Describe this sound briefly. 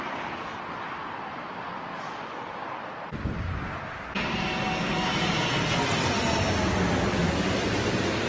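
Jet airliners flying low overhead and landing, their engines a loud, steady jet rush, with the sound changing abruptly at several cuts between clips.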